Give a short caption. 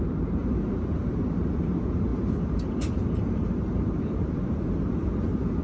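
Jet airliner cabin noise in flight: a steady low rumble with a few faint clicks scattered through it.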